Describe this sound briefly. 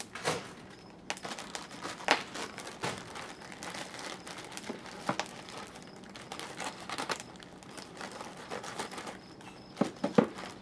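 Wood fire crackling in the firebox of a wood-fired pottery kiln: a steady hiss with irregular snaps, and a few louder pops.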